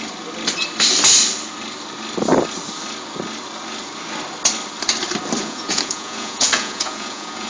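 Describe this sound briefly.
Juice bottle-filling machine running: chain conveyor and rotary star wheel moving bottles, with a steady mechanical hum and sharp clacks and knocks at irregular intervals.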